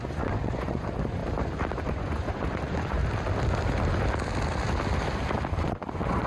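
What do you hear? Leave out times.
Wind and tyre noise rushing in through an open window of a car driving on a snowy road, a loud steady rush with fine crackling from wind buffeting the microphone.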